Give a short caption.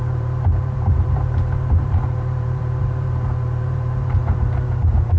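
A steady low electrical hum from the recording setup, with irregular clicks of computer keys being typed in quick little clusters.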